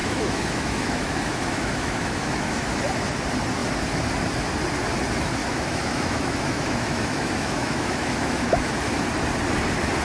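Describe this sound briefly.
Brown floodwater of a river swollen by heavy rain pouring over a concrete dam spillway and churning through rocky rapids: a loud, steady rush of turbulent water.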